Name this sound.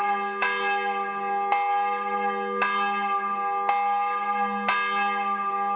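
bell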